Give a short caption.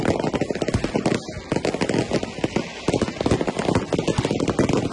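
Fireworks going off in a rapid, continuous barrage of overlapping bangs and crackles, with no pause between them.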